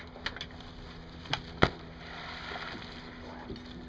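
Shotgun shots at a Canada goose over a pond: a few sharp bangs, the loudest a little under two seconds in, with the shot goose splashing down on the water.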